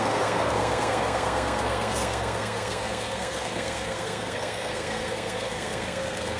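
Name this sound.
car engine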